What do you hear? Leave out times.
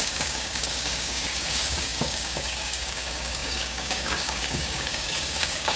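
Hot cooking oil sizzling steadily as bell pepper pieces are stir-fried in a frying pan next to a pot of deep-frying oil, with a few sharp clicks of kitchen utensils.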